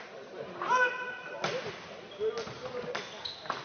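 Indoor hockey play in a sports hall: several sharp clacks of sticks and ball on a hard floor and boards, with players' voices calling out.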